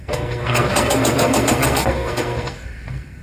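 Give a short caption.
Straight-stitch sewing machine stitching a rolled hem in two short runs of rapid, even needle strokes, with a brief pause between them.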